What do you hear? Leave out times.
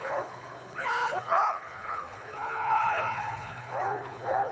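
German Shepherd Dog barking and yipping at a protection helper.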